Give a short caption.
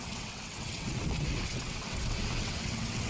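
Steady rain falling on a wet street and pavement.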